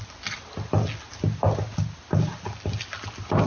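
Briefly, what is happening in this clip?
Wooden spoon stirring a thick cream cheese mixture in a stainless steel bowl.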